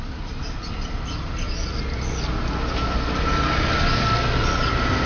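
A vehicle engine's low rumble, growing steadily louder, with a faint steady whine above it in the second half.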